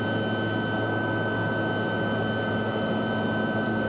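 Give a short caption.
Steady cabin noise of a Bombardier CRJ200 regional jet climbing after take-off: a loud even drone of its General Electric CF34 turbofans and rushing air.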